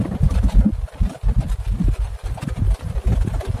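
Low, uneven rumble inside a vehicle's cab as it drives slowly over a rough, muddy road, with rain hitting the windshield.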